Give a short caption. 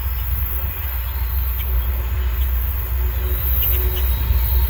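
Approaching Norfolk Southern freight train led by diesel locomotive 9544: a low rumble growing steadily louder as the train nears.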